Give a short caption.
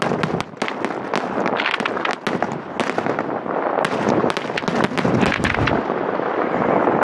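Professional fireworks display: shells bursting in a dense, unbroken run of sharp bangs and crackles.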